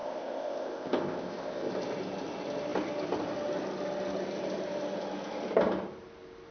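Small mobile robot's electric motors running steadily as it drives across the arena floor, a hum with a few light clicks. The hum drops away sharply about six seconds in.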